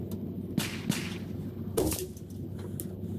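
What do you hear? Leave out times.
Rifle shots at a shooting range: about sixteen sharp cracks at irregular intervals, some louder than others. They include a .223 AR-pattern rifle with a 12.5-inch barrel firing a group of match ammunition.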